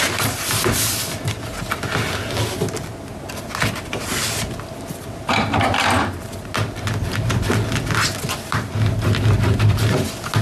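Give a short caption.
Sheets of paper and cardstock being handled and rubbed flat by hand on a cutting mat: intermittent rustling and scraping.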